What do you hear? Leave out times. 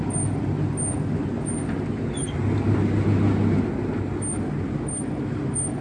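Electric dough sheeter running: its motor and conveyor belts make a steady hum as dough is fed through the rollers.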